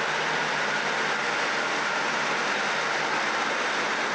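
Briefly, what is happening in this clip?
Class 158 diesel multiple unit in Regional Railways Express livery pulling out, its underfloor diesel engines and wheels making a loud, steady noise with a faint whine that wavers in pitch.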